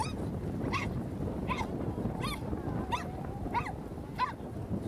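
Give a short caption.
Low, uneven wind rumble on the microphone.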